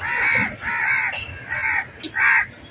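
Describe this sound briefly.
Crows cawing: about a dozen short caws, some in quick pairs.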